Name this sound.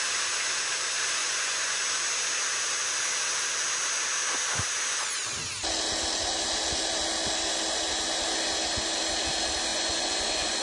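rotary tool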